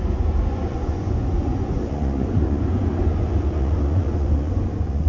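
Twin-engine jet airliner, a Solaseed Air Boeing 737-800, climbing away after takeoff, its engines at climb power making a steady deep rumble.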